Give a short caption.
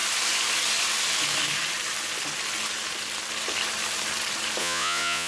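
Chopped tomatoes sizzling in hot oil with browned onions in a nonstick kadai, stirred with a wooden spatula.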